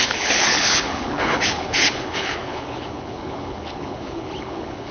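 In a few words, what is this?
cat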